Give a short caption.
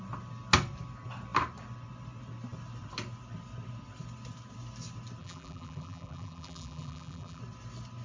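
Kitchen knife knocking on a plastic cutting board while garlic is chopped.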